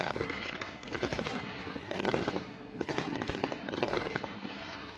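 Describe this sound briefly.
Fireworks and firecrackers going off all around in a dense, continuous barrage of bangs and crackling.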